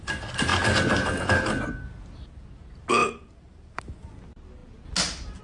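Two short, sharp slaps about two seconds apart as strips of meat treat drop onto a wooden parquet floor, after a brief noisy rustle.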